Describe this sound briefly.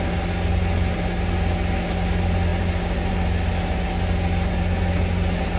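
Wood-turning lathe's motor running steadily with a constant low hum.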